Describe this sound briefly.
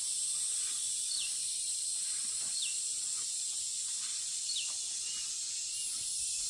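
Steady high-pitched hiss of an insect chorus on a brushy hillside.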